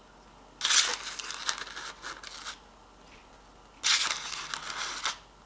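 Packaging of a box of powdered egg replacer rustling and crinkling as a measuring spoon scoops powder out of it, in two bursts: one about a second in and one about four seconds in.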